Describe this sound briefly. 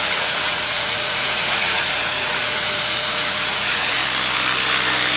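Radio-controlled model helicopter flying about: a steady motor and rotor whine whose tone sweeps up and down as it moves around.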